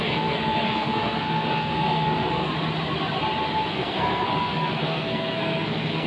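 The KA Jayakarta Premium, a long diesel-hauled passenger train, starting to pull out of the station: a steady rumble and hum of the train moving slowly, with thin high tones coming and going over it.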